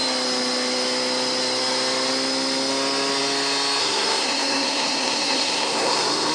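Portable fire-pump engine held at high revs: a loud, steady engine note with a high whine over it. The pitch rises slightly at the start and then holds.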